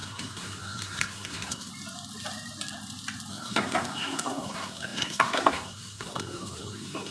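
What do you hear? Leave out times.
Food sizzling on a hot cast-iron sizzler plate over a gas burner as rice and shredded cabbage are piled onto it, with a few sharp clicks and knocks on the plate.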